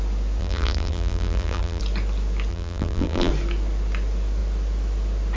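A person sipping from a drink can and swallowing, with small mouth sounds and a few light clicks, and a short pitched mouth sound about three and a half seconds in. Under it runs a steady low electrical hum.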